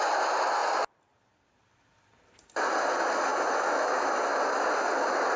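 Steady whirring machine noise. About half a second in it cuts out abruptly to near silence for almost two seconds, then comes back at the same level.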